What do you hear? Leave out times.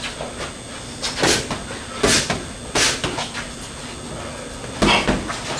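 Boxing sparring.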